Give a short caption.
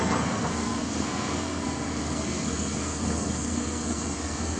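Diesel engines of an excavator and a dump truck running steadily.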